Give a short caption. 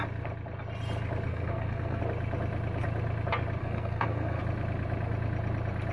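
Terex TC25 mini excavator's diesel engine running steadily.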